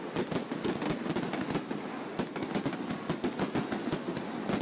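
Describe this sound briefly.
Loud fireworks barrage: aerial shells bursting in rapid, overlapping succession, a continuous run of bangs and crackling with no break.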